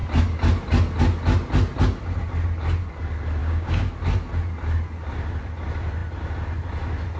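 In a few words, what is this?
diesel engine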